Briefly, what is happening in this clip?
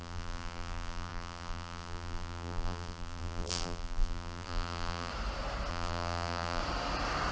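Wind and road noise on a camera mounted outside a moving truck: a steady rumble.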